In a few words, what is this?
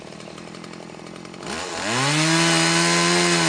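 chainsaw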